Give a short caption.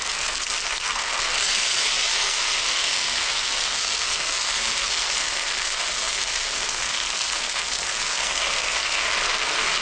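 Batter-coated potato pieces (viazi karai) deep-frying in hot cooking oil.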